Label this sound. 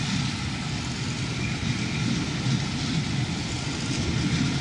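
passing train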